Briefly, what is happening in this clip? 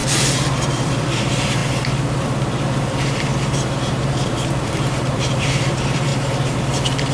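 Parts of a rubberized snap-on phone case being handled, giving scattered light rubbing and clicking noises over a steady low hum.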